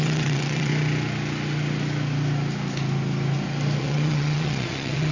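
Steady low machine hum, like a motor running, with a couple of brief dips in level.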